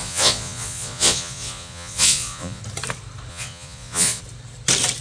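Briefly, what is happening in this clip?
Dry cassava stalks being snapped and hacked with a machete.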